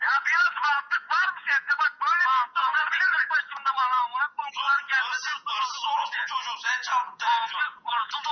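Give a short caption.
Speech over a telephone line: voices sounding thin and narrow, talking almost continuously with a few short pauses.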